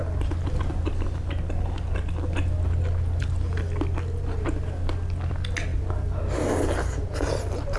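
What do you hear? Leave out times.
A person eating Thai boat noodles close to the microphone: slurping noodles and chewing, with scattered louder slurps.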